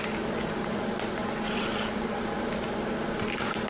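A low steady hum with two sharp clicks, one about a second in and one near the end, as clear plastic zip bags of diamond painting drills are handled.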